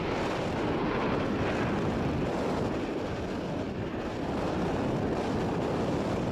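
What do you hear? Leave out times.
Twin-engine Airbus A330-300 jet airliner taking off at full power.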